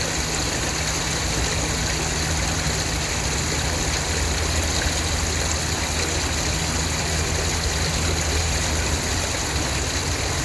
Sound effects > Natural elements and explosions
A river and small falls. Looped. Recorded at Bass Pro Shops.